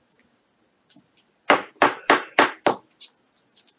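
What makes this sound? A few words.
knocking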